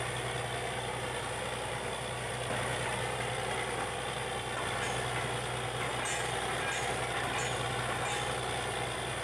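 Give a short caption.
Engine of a truck-mounted borewell drilling rig running steadily. A few sharp knocks come over it.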